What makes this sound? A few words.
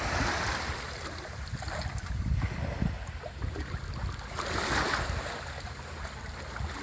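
waves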